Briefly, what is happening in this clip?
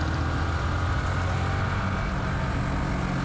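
Yamaha R15's single-cylinder engine running steadily under way at about 40 to 55 km/h, its pitch drifting slightly as road speed changes.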